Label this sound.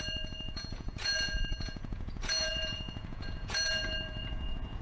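crossing bell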